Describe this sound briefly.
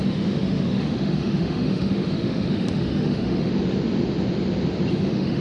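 Steady low drone of an AirAsia airliner heard from inside the cabin on the ground before takeoff, with the engines and cabin air running. A couple of faint ticks sound over it.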